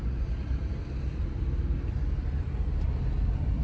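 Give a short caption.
Car cabin noise while driving at low speed: a steady low engine and tyre rumble, with a few short knocks along the way.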